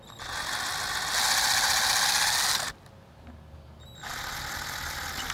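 Cordless drill-driver running in two spells, the first longer and growing louder partway through, as it backs a screw out of an elm log's bark.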